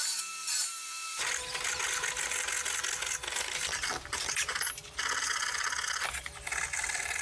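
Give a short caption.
A steel wood chisel paring and scraping out a notch in pallet-wood, a dense rasping scrape full of rapid small clicks, in spurts with short pauses.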